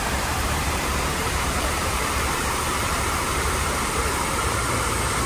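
Man-made waterfall of a memorial reflecting pool: water pouring down the pool walls in a steady, even rush.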